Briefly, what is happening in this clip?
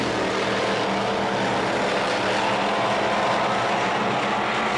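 Engines of several vintage dirt-track stock cars running at racing speed around the oval, a steady blended engine sound.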